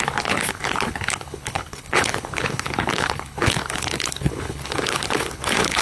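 Clear plastic packaging crinkling and crackling in the hands as it is handled and turned over, in uneven, quick crackles.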